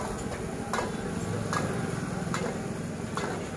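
Steel ladle scraping and clanging against a large iron wok as fried rice is stirred and tossed over a gas burner, with a sharp clang a little more often than once a second and a frying sizzle underneath.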